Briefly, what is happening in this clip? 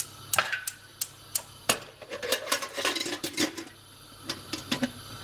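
A stainless steel pressure cooker clanks down on a gas hob's grate.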